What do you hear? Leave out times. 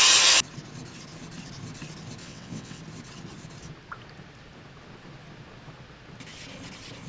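Handheld angle grinder grinding a steel knife blade.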